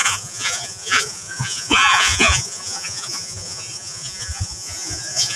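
A goat bleating once, a short wavering call about two seconds in.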